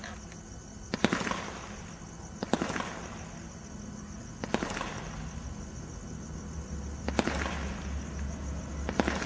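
Brothers 'Iron Man' 16-shot garden Roman candle firing five shots one after another, unevenly spaced about two seconds apart. Each is a sharp report followed by a short trailing hiss as the star climbs.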